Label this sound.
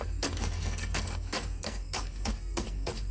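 ice breaking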